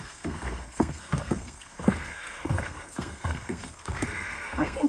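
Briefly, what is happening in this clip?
Footsteps on a wooden boardwalk.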